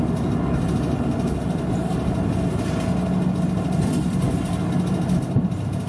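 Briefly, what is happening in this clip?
Route bus engine running with a steady drone, heard from inside the bus.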